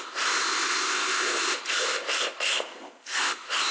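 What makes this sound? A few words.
cordless drill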